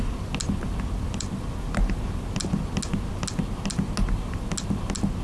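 Close, faint clicks of a Fujifilm X-series camera's control buttons, pressed one at a time, two or three a second, to step a cursor across the on-screen keyboard while a custom setting is named.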